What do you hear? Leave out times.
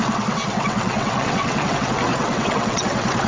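Engine of a miniature-railway locomotive running steadily with a fast, even pulse as the train travels along the track.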